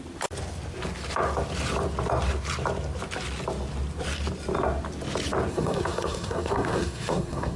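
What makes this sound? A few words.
oil pouring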